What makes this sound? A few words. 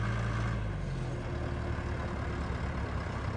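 backhoe engine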